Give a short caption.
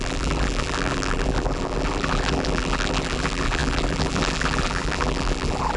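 Wind buffeting the microphone over the steady rumble and small rattles of a mountain bike rolling down a rough trail.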